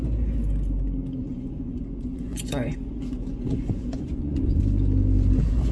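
Low, steady rumble of a Fiat 500's engine and road noise heard from inside the cabin while driving. It dips in the middle and builds again toward the end.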